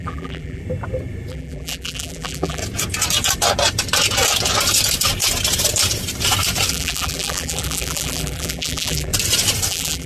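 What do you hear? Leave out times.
An empty thin plastic drink bottle being crumpled and crushed in the hands.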